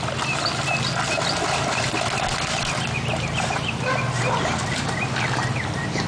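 Light splashing and crackle from two dogs paddling through the water, with short bird chirps in the background over a faint steady low hum.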